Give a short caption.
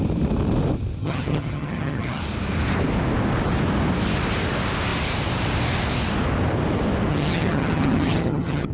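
Loud, steady wind rushing over a helmet-mounted camera's microphone through a skydive exit and freefall.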